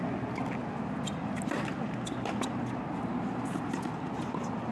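Tennis ball struck by a racket on a serve: one sharp pock, the loudest, about one and a half seconds in, with fainter pocks of the ball bouncing and being hit before and after it.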